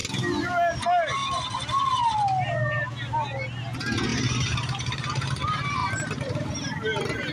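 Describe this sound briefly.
Spectators' voices and calls over the steady low hum of a small engine as a miniature parade car drives by.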